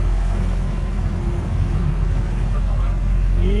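A boat's engine running steadily, a loud, even low rumble.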